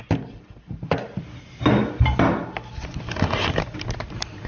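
Handling noise as a handheld compact camera is held and moved close up in a small room: scattered knocks, taps and rustles, the loudest about two seconds in, over a faint low hum.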